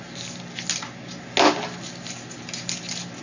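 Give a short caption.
Scattered scraping, rustling and clicking as the plastic insulation is scored and pulled off 14-gauge copper wire by hand with a knife and a stripper.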